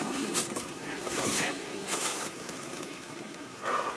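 Dry leaves and clothing rustling, with scraping on wet, muddy ground, in a few short bursts as a hunter works crouched beside a hole in the forest floor and then stands up.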